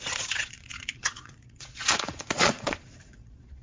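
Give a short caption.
Eggshells cracking and crunching as raw eggs are broken one after another into a stainless steel saucepan: a string of sharp cracks and crunches at irregular intervals.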